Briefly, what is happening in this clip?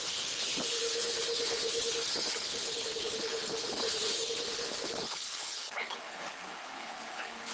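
Angle grinder fitted with a sanding disc, running and sanding the curved edge of a laminated wooden ring: a steady motor whine over a hiss of abrasive on wood, the whine dropping out now and then.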